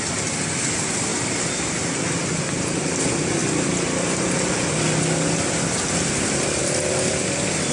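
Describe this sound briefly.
Batter deep-frying in a wok of hot oil, a steady sizzling hiss, over a low rumble of street traffic.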